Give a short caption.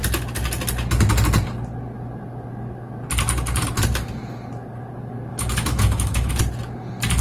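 Fast typing on a Geekstar × Deck Hassium Pro 108 mechanical keyboard with blue (Cherry MX-style clicky) switches.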